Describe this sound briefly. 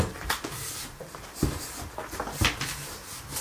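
Slow, careful footsteps across a damaged floor.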